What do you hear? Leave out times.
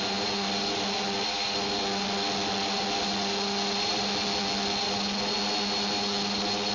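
Small camera drone's electric motors and propellers humming steadily while it hovers, heard close up from the drone itself. There are several tones at once.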